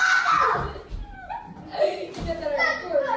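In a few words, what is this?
voices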